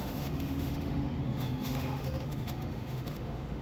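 Car engine and road noise heard from inside the cabin while driving slowly in city traffic: a steady low hum.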